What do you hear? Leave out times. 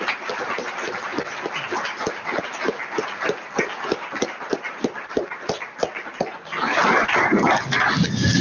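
Audience applauding in a lecture hall.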